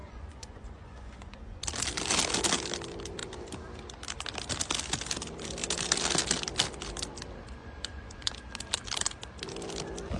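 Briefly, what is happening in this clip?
Clear plastic bag crinkling and rustling in bursts as it is handled.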